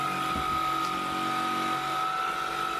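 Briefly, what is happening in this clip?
PuppyOO T10 Home cordless stick vacuum running over a wooden floor, its motor giving a steady high whine.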